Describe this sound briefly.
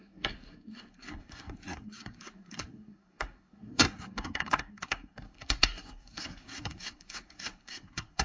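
Hands working the stripped mains cable and the screw terminal block of a 240 V to 12 V converter.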